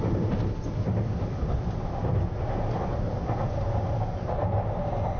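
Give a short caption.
Interior running noise of a JR East 651 series electric train under way: a steady low rumble of wheels and running gear.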